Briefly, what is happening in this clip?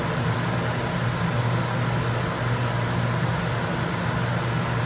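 Steady low room hum and hiss.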